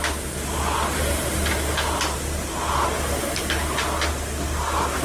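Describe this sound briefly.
Air rowing machine being rowed hard: the flywheel fan whooshes with each pull.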